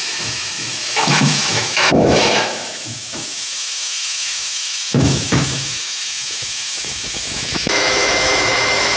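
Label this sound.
paint sprayer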